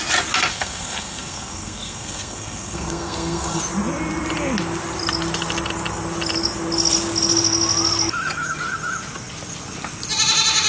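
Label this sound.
metal skewers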